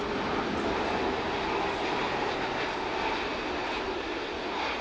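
Twin jet engines of an Airbus A330 airliner on final approach just before touchdown: a steady loud rumble and hiss with a faint whine.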